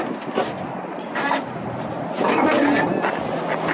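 Rivian R1T pickup's tailgate being released and lowered: a few soft clicks and knocks, one just after the start and more about two and a half seconds in.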